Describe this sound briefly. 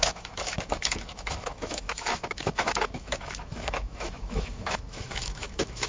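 Foil Pokémon TCG booster packs and their box packaging being handled, crinkling and rustling in quick irregular bursts as the packs are taken out and laid down.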